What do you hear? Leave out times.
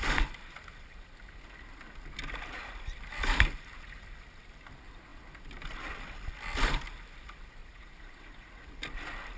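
Rowing shell under way at a steady, low stroke rate.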